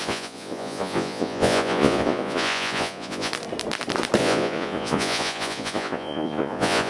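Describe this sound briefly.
New Year's Eve fireworks and firecrackers going off in a near-continuous barrage: many sharp bangs and crackles in quick succession.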